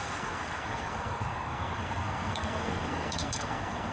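A few faint light clicks and ticks of corrugated plastic split loom being handled as wires are worked into it, over a steady background hiss.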